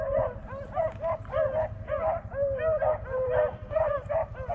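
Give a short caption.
A pack of beagles baying and yelping as they run a rabbit's track, many voices overlapping with hardly a break.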